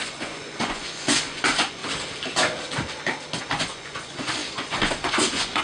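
Irregular light taps, clicks and scuffs of a puppy's paws and claws on a smooth hard floor as she trots and jumps up. The woman's boot steps mix in, with one sharper knock about one and a half seconds in.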